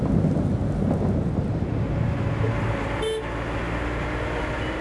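Steady rumble of busy city street traffic, with a short vehicle horn toot about three seconds in.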